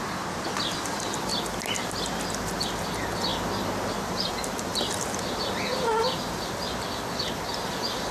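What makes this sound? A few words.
bird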